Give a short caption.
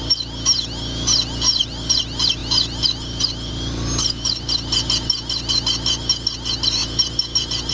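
High-speed straight-shaft dental drill, spinning a carbide bur at around 400,000 RPM, engraving stainless steel.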